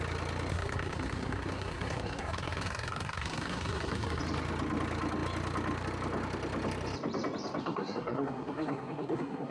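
Tractor diesel engine idling steadily with a low, even hum. About seven seconds in it cuts off abruptly and is replaced by a thinner, rattling, rhythmic sound with no low end.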